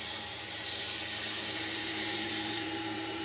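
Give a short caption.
5-axis CNC machine's milling spindle running steadily, a whine made of several tones, as a long cutter mills a block of white foam.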